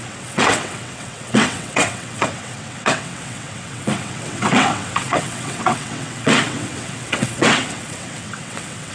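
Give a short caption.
Dry bamboo stems cracking and knocking as they are broken off and pulled loose from a bamboo clump.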